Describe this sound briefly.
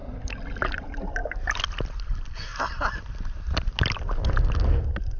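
Sea water sloshing, gurgling and bubbling around an action camera dipping in and out of the surface.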